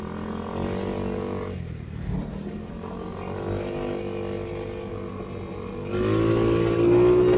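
Scooter engine running while riding, with a low rumble of wind on the microphone. It gets louder about six seconds in as the throttle opens.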